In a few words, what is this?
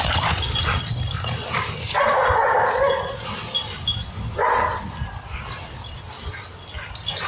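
dog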